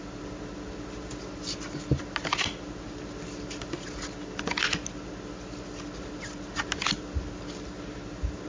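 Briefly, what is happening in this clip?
Stiff palm-reading cards being handled and flipped one by one.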